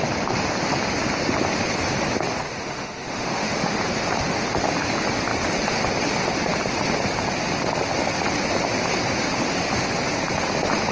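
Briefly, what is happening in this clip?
Flash-flood water rushing down a sandy river channel: a steady rush with many small clicks of rocks knocking together as the flood carries them along the bed.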